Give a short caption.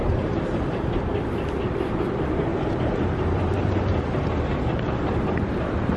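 New York City subway car running, a loud steady rumble and rattle heard from inside the car.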